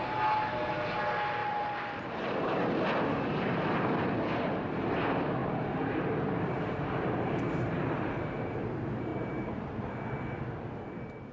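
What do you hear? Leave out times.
Aircraft engines running at an airport.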